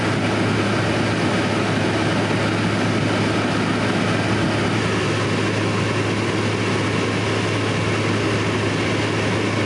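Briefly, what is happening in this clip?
Light aircraft's engine and propeller droning steadily inside the cabin: a loud, even roar with a constant deep hum underneath.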